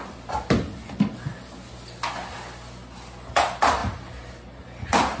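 Scattered sharp clacks and knocks of indoor floor-hockey play: a hockey stick striking the hardwood floor during play, with a softer scrape about one and a half seconds in. The loudest clacks come just before three and a half seconds in and just past five.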